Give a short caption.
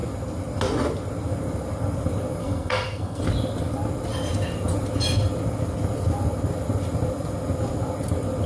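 Chicken broth cooking in a wok on a gas stove, a steady low rumble, with a metal spoon clinking sharply against the pan a few times as the meat and vegetables are stirred.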